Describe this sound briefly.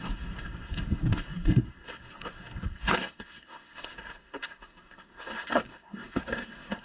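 Outdoor farmyard sounds: scattered knocks and footsteps over low rumbles.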